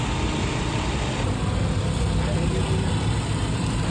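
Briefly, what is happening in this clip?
A small engine runs steadily under busy street noise, with people talking in the background.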